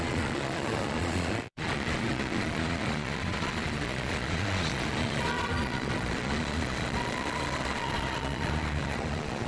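Steady low rumble of a light-rail train at an elevated station platform. It is broken by a brief silent gap about one and a half seconds in, and a faint whine from the train comes and goes in the middle.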